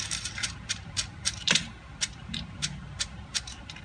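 A run of light, sharp clicks and taps at an uneven pace, about fifteen in four seconds, the strongest a little under two seconds in, over a low steady room hum.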